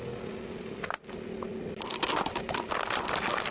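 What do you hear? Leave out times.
A car tyre rolling slowly over thin plastic cups, cracking them.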